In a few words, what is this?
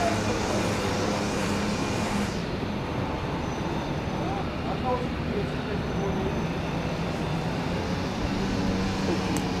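vehicle engine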